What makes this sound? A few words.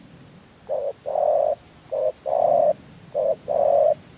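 dove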